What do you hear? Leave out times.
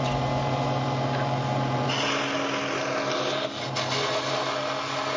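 Harbor Freight 16-inch scroll saw running, its reciprocating blade cutting a thin piece of wood with a steady motor hum and rasping saw noise.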